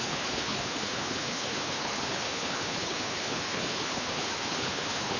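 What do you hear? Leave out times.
Steady, even rushing noise with no change in level.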